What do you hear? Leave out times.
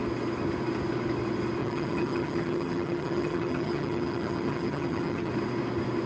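Logan metal lathe running under power, its motor, belts and gears making a steady drone with a fast, even clatter, while a drill is fed from the tailstock into the spinning workpiece.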